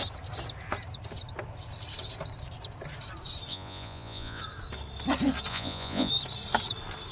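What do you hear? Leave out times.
Pigeons in a wooden loft box.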